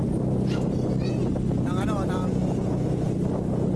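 Small motorcycle engine running steadily, a constant low hum with no change in pitch, under a few brief bits of voice.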